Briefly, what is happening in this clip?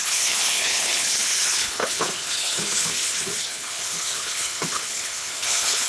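Chopped tomatoes sizzling in hot oil with browned onion masala in a steel kadhai.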